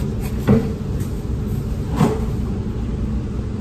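Kitchen handling sounds: a lid pressed onto a plastic food container and a refrigerator door being opened, heard as two short knocks about a second and about two seconds in, the second louder, over a low steady hum.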